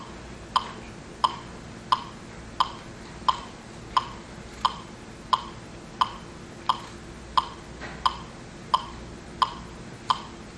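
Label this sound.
click track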